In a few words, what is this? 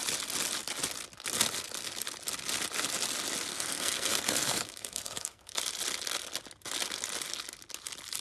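plastic bag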